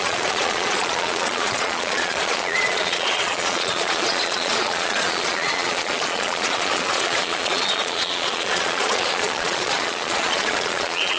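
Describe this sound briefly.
Brook flowing steadily.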